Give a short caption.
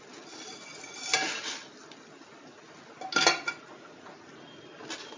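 Water bubbling at a boil in a steel pot holding instant noodle blocks, with a few short clinks and knocks against the pot.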